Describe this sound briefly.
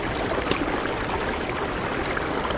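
Steady rushing of a mountain river.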